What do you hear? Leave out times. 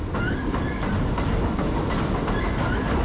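R62A subway train passing on an elevated steel structure: a rumble that builds, peaks and fades, with the clickety-clack of wheels over rail joints.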